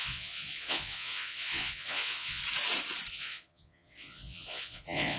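Plastic packaging crinkling and rustling as it is handled, stopping about three and a half seconds in; a brief murmur of a voice near the end.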